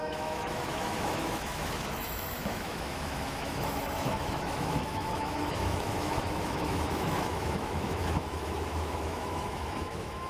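Articulated low-floor tram rolling past on wet tracks, its low rumble swelling about five and a half seconds in and fading near the end, over a steady hiss of rain and wet street.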